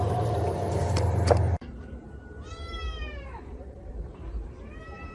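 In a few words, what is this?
cat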